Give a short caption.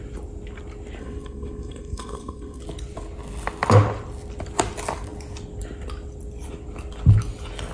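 Cake being eaten with plastic spoons.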